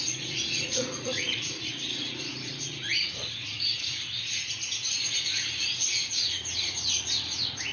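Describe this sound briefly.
Cockatiels chirping and chattering, a dense stream of short high chirps and quick squeaky glides overlapping, over a low steady hum.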